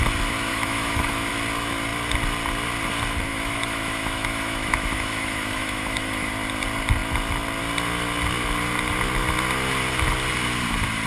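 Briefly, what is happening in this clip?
2001 Yamaha YZ426F's four-stroke single-cylinder engine running as the bike is ridden.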